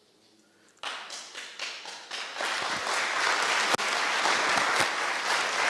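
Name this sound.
applause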